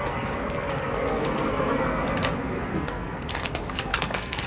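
Safiras foil blind bag crinkling and crackling as it is pulled and torn open by hand. The crackles are sparse at first and come thick and fast over the last second and a half.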